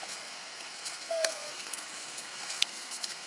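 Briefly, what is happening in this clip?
Water splashing and dripping in a metal bucket as a dog plunges its head in after trout.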